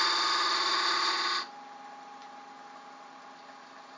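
A steel scraper cutting inside the end opening of a spinning wooden workpiece on a wood lathe, a steady loud scraping hiss. It stops suddenly about one and a half seconds in, leaving the lathe running with a steady hum.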